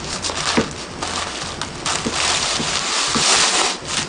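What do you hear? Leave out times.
Green tissue paper rustling and crinkling in irregular bursts as hands rummage through it inside a gift bag.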